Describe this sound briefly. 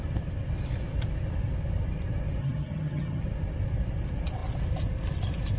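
Front-loading washing machine churning a sudsy load, water sloshing against the door glass with a steady low motor rumble.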